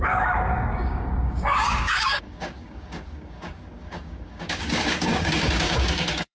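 A small dog whining and yipping in a high pitch for about two seconds. Then an Epson inkjet printer runs a print job: a series of sharp clicks, then a rattling whir as it feeds paper out, with a thump near the end, before the sound cuts off suddenly.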